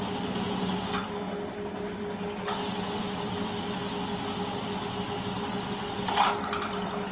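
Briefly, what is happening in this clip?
Milling machine spindle running steadily with a high whine while a twist drill bores into a metal block clamped in the vice.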